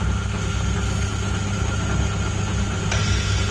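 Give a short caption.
Myford lathe running at its lowest speed with a steady hum, while a drill held in the tailstock is fed by hand into the spinning steel workpiece.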